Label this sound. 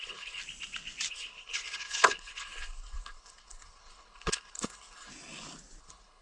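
insect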